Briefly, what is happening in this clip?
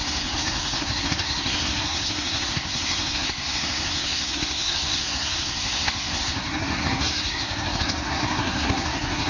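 Stationary single-cylinder diesel engine running steadily, driving a large circular saw blade that rips through a young coconut-wood log, the saw's hiss layered over the engine's firing.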